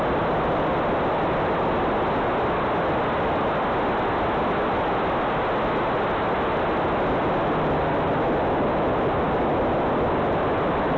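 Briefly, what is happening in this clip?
Loud, steady rush of airflow and motor noise on the onboard microphone of a radio-controlled Piper L-4 Grasshopper model in cruising flight, with a faint low hum from the motor and propeller that comes and goes.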